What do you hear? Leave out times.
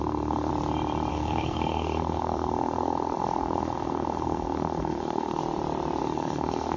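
Motorcycle engine running steadily under way, heard from the rider's seat.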